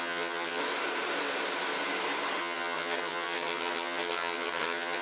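Chaoba 2000 W hair dryer running on fan speed one with the heat on the lowest setting: a steady rush of air with a faint motor whine. It is switched off near the end and winds down.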